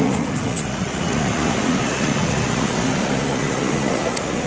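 Steady, loud rumbling noise with a low droning hum underneath.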